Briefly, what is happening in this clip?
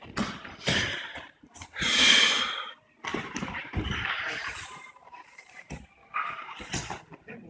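Two grapplers wrestling on tatami mats.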